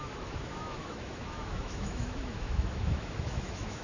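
Wind rumbling on the microphone, with faint bird chirps in the first second and a single sharp click near the end as the frying pan is handled.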